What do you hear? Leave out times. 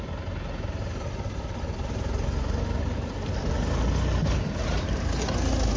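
Mahindra tractor diesel engine running, growing louder and rising and falling as it works under load.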